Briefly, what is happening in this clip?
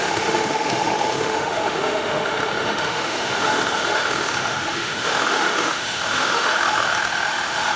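Handheld power tool running steadily as it cuts through a water heater's steel tank.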